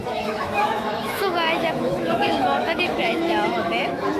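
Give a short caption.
Chatter in a large hall: many people talking over one another.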